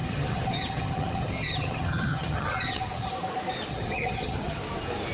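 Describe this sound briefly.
Birds calling at dusk.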